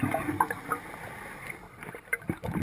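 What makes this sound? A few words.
scuba regulator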